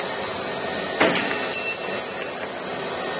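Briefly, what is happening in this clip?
Tortilla-chip dough sheeting and cutting machine running.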